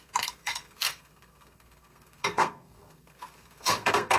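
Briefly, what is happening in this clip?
Kitchen tongs knocking against a small pan to tap diced garlic out into a sauté pan.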